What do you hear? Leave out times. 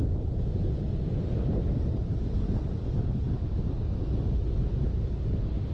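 Strong wind noise on the microphone over rough surf breaking on a pebble shore, a steady rushing roar with no break.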